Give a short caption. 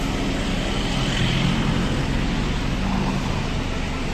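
Street traffic noise.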